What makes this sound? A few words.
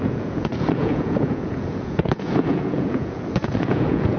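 fireworks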